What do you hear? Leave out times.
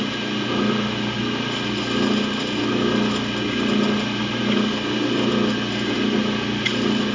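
Drill press running steadily with a countersink bit chamfering the cross-holes in a hand-held metal tube: a constant motor hum under a rough cutting noise that keeps rising and falling.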